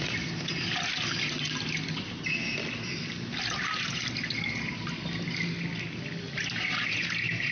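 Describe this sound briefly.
Fresh chillies rustling and pattering as they are handled in a handful and dropped into an earthenware jar, in irregular bursts of light clatter.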